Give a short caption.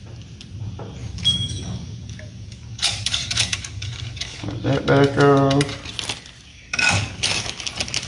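Hand wrench work on the steel bracket for the brake proportioning valve at the master cylinder: a string of irregular metal clicks, clinks and taps as the bolt is turned and the bracket fitted.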